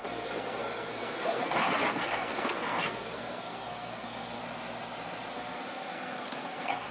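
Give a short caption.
Hydraulic excavator engine running while its demolition grab handles and crushes scrapped car wrecks.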